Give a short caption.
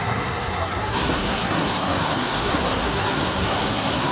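Mountain creek rushing and cascading over rocks into the lake, a loud steady whitewater roar.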